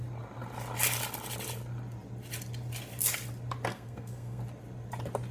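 Hand-crank blender jar being gripped, twisted and worked on its base to free a jammed crank: scattered clicks and knocks of plastic and metal, with two short scraping, rustling stretches, over a low steady hum.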